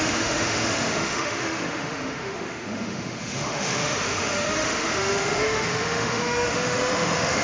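TCM diesel forklift engine running as the truck drives about. It is quieter about one and a half to three and a half seconds in, and the engine note rises through the second half as the forklift accelerates.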